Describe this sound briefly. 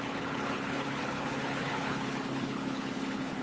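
Beagle Pup 150's four-cylinder Lycoming engine and propeller heard from inside the cabin in flight, running steadily, its pitch drifting a little up and down.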